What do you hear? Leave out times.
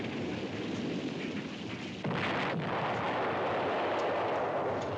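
Artillery shells exploding.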